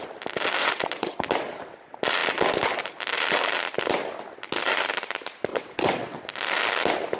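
Mirnovec Pirotehnika 'Tip Top' firework shooting and bursting into white crackling stars. It comes in repeated waves of sharp bangs, each trailing into about a second of dense crackle, with short lulls between.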